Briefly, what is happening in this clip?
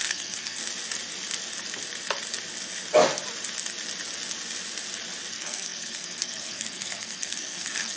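Angus steak and vegetables sizzling steadily on an electric grill.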